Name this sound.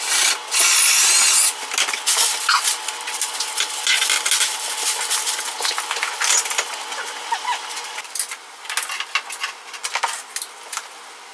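trowel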